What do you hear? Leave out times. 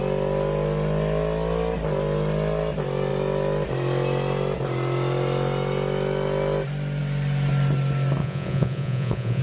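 2015 Yamaha YZF-R1's crossplane inline-four through an Akrapovič exhaust, revving under load on a chassis dynamometer during a power check.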